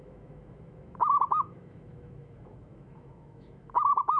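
Zebra dove (perkutut) cooing: two short phrases of about four quick notes each, one about a second in and one near the end.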